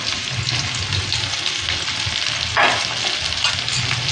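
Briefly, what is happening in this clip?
Chopped onions sizzling in hot oil in a steel kadai, stirred now and then with a metal spoon.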